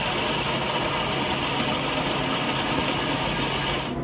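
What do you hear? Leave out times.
A motor-driven machine running with a steady low hum.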